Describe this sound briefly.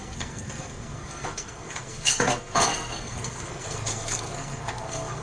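Chickens clucking and crowing in the background over a low steady hum.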